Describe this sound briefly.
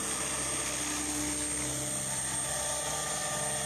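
RJX 700-size radio-controlled helicopter flying: a continuous rotor whir with a steady high whine, its pitch rising and falling as it manoeuvres.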